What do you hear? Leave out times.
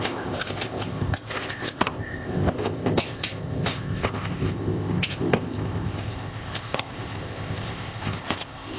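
Metal spatula and ladle stirring and scraping in a wok, with many irregular sharp clinks and clanks of metal on metal.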